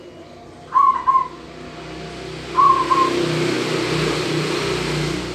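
Caged zebra dove (perkutut) cooing: three short calls a couple of seconds apart, each a quick run of soft whistled notes. A broad rushing noise swells underneath in the second half.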